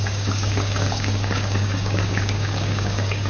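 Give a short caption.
Oil sizzling and bubbling around two chicken kachoris deep-frying in a kadai, as their crusts turn crisp. A wooden spatula knocks against the pan a few times.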